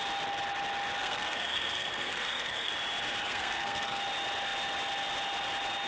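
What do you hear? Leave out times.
Boeing CH-47 Chinook tandem-rotor helicopter in flight, heard from inside the cabin: loud, steady noise with a constant high whine over it.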